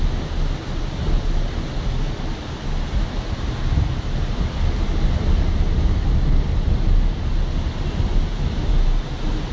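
Tropical-storm wind and rain, a steady rushing hiss, with gusts buffeting the phone's microphone in an uneven low rumble.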